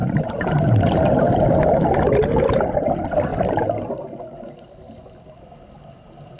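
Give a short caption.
A scuba diver's exhaled breath bubbling out of the regulator underwater.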